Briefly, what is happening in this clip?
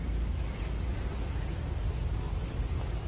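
Forest insects making a steady, unbroken high-pitched whine over a low rumble.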